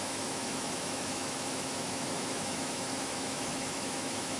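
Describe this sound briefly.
Niigata HN-80C horizontal machining center running, a steady hum and hiss with several held tones.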